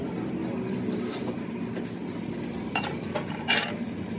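A steady low hum with a few sharp metallic clinks in the second half, typical of metal parts or tools knocking together.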